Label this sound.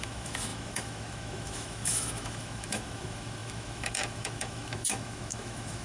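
optical drive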